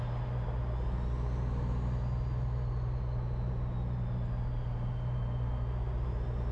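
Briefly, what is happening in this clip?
Semi truck's diesel engine running while driving, heard from inside the cab.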